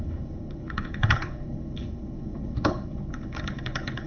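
Computer keyboard typing in short irregular bursts of key clicks, with a couple of single harder keystrokes in the middle and a quick run of keys near the end.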